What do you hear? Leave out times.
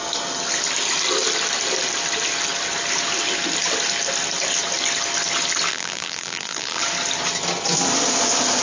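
Water running from a sink faucet.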